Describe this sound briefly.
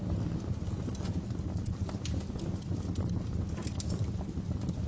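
Wood fire burning down to glowing embers, giving irregular sharp crackles and pops over a steady low rumble.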